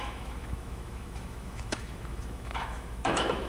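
A few light metallic clicks and clinks, spread out with a quick pair about three seconds in, as a bolt and a cordless impact wrench are handled on a steel suspension mount.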